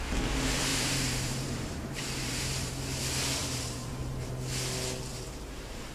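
Fresh green hops rustling as a long-handled rake pushes them across a kiln drying floor to level the bed. The sound comes in long sweeping swells, about three of them.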